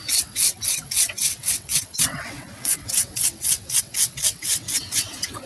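Toothbrush bristles scrubbing a metal cap badge with quick back-and-forth strokes, about three or four a second, brushing liquid polish into the grooves of the badge. Faint, with a short pause a little over one and a half seconds in.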